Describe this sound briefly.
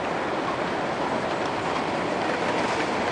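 Steady city street noise: an even rush of traffic and general outdoor din with no distinct events.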